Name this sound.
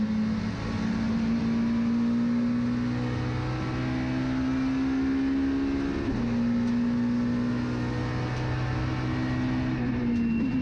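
race car engine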